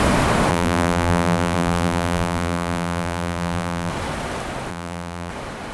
Estr. Real, Vila Franca Do Campo, Portugal - Sea waves
11 April 2019